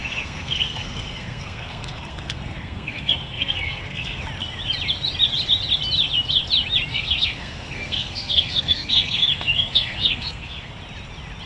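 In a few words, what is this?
birds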